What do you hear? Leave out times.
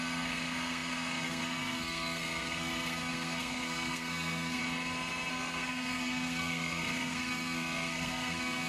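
Woodworking machinery running steadily with a constant motor hum.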